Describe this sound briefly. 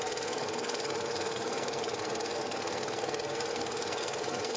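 Cine film projector running steadily: a constant mechanical whir with a steady hum.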